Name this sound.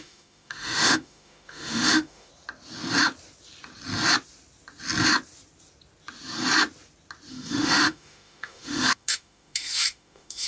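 knife sharpening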